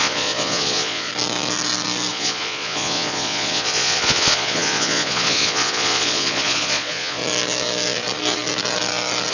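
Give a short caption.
Big Bruiser, a 26-foot Tesla coil, firing: a steady buzzing crackle of its sparks over an electrical hum, swelling louder a few times.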